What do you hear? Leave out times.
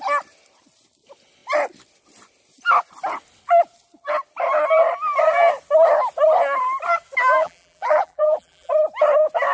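A pack of beagles baying almost continuously as they work a scent trail through brush, several voices overlapping in quick yelps and bays.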